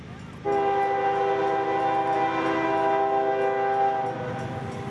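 Diesel freight locomotive horn sounding one long steady blast of about three and a half seconds, several notes at once, starting suddenly and cutting off cleanly. It is the horn of an approaching CSX train that is not yet in sight.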